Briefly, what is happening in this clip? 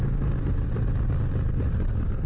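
Harley-Davidson V-twin motorcycle under way, heard from the rider's microphone as a steady loud rumble of wind and engine.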